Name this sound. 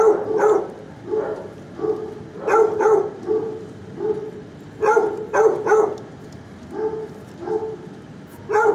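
dog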